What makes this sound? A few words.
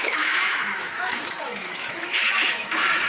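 voice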